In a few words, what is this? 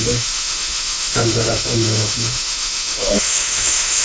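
frying food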